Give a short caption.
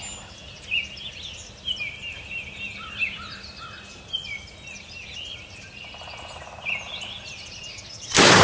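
Wild turkey gobbling faintly a few times among songbird calls.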